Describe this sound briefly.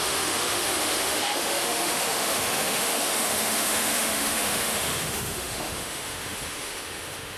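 John Deere 6630 tractor's diesel engine running as it drives over a pile of cut grass.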